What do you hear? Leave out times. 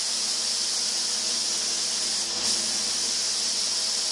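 Compressed-air spray gun with a suction-feed cup spraying paint: a loud, steady hiss of air and atomised paint.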